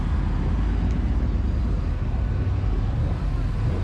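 Car engine idling, a low and steady sound with no change in pace.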